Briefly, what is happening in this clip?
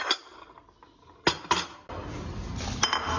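Bowls and plates clinking, rattling and scraping as they are lifted from a kitchen cabinet shelf and set down on a stone counter, with a few sharp knocks.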